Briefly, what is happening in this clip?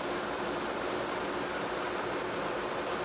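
LOVOL RG108 Plus combine harvester running steadily while unloading threshed rice through its auger spout: a dense, even machine noise with a steady hum.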